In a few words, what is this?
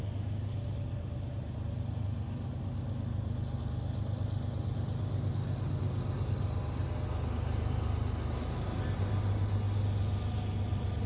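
freight train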